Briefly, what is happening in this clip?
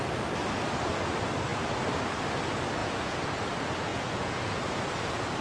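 Steady, even rushing noise of sea surf and wind at the shore.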